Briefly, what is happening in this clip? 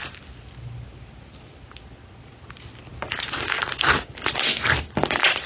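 Glossy slime being squeezed and stretched by hand: sticky crackling with sharp popping clicks, coming in bouts with a couple of short pauses.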